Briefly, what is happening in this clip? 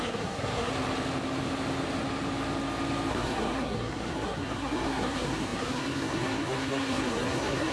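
Al Ghazi tractor's diesel engine running steadily under load, driving a shaft-powered wheat thresher that is threshing, with straw going in and chaff blowing out.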